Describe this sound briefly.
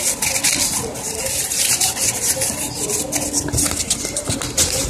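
Crumpled notebook paper rustling and crinkling in the hands, with irregular crackles and sharp clicks.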